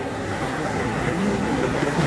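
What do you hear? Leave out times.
Steady engine hum and road noise of a moving motor vehicle, heard from inside its cabin.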